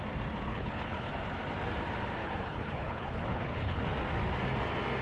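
Heavy military truck's engine idling steadily, a constant low rumble under a broad hiss.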